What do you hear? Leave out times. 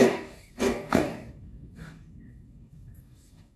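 Coconut meat grated by hand, a coconut half rubbed against a grater on a wooden block.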